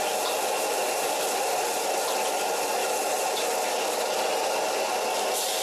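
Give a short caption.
Commercial gas wok burner running with a steady rush under a carbon-steel wok while aromatics fry in oil.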